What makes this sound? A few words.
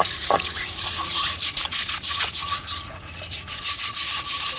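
wire brush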